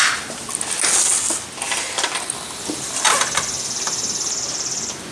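Light plastic clicks and knocks of an ignition coil and spark plug tester being handled and pushed into place on the engine, a few sharp ticks in all. A faint high-pitched buzz runs through the middle.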